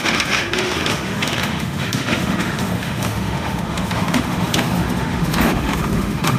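Hard plastic wheels of a pushed ride-on toy car rolling over asphalt: a steady low rumble with scattered clicks and rattles.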